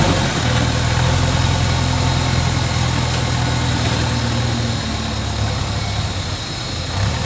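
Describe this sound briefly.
JCB backhoe loader's diesel engine running under load as its front bucket pushes soil, the engine note rising and falling.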